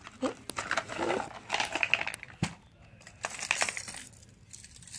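Clear plastic tackle cases clicking and clattering against each other, with rustling of the soft tackle bag, as they are packed into the bag's pocket; a few sharp clicks and two short clattering bursts.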